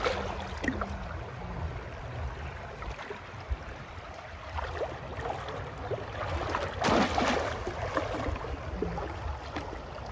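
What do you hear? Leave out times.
Shallow river water splashing and sloshing as a bamboo polo fish trap is plunged down into it while someone wades.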